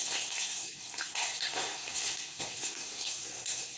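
Oil sizzling under halved boiled eggs frying on a dosa griddle, with irregular sharp pops and crackles of spitting oil.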